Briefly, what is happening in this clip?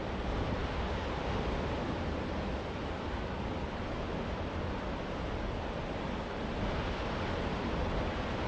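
Steady rush of churning white water in the propeller wake of the cruise ship Symphony of the Seas, with wind rumbling on the microphone.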